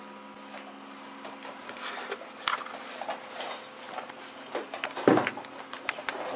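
Husky puppies scuffling over a toy on a hard floor: scattered scratches and patters of paws, with one loud thump a little past halfway.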